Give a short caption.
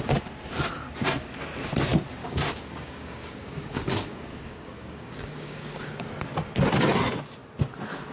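Irregular rustles, bumps and knocks of handling noise, made as the recording device is moved against and rubbed over plush toys and fabric.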